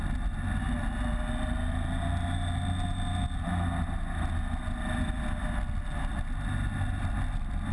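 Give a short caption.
BMW K75's three-cylinder engine running under way, its pitch rising and falling several times with the throttle, over a heavy low rumble of wind noise.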